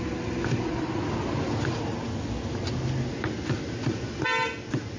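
Chef's knife chopping carrot on a cutting board: a few sharp, scattered taps over a steady low rumble. A car horn toots briefly about four and a half seconds in, the loudest sound.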